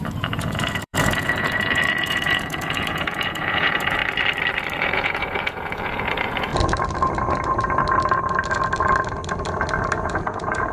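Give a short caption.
Many marbles rolling and clattering along grooved wooden marble-run rails: a continuous rumble full of rapid clicks as they knock against each other and the wood.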